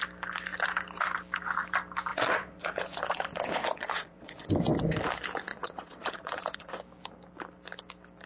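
Small plastic parts bag crinkling as it is opened and rummaged through, with a sharp knock about two seconds in and a dull thump a couple of seconds later, then light clicks of small parts being handled.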